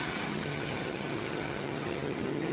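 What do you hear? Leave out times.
Electric arc welding on a steel gate frame.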